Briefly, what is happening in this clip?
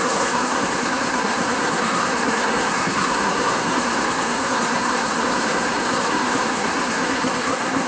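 Vladimirets T-25A1 tractor's two-cylinder air-cooled diesel running at idle with a steady, rapid firing beat.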